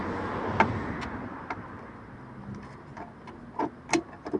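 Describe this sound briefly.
Scattered sharp clicks and taps of a ruler being worked into the gap of a car's fuel filler door and knocking against the door and body panel, over a noisy background.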